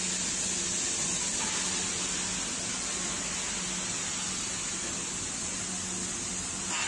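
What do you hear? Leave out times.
Steady rushing machinery noise with a faint low hum underneath, unchanging throughout.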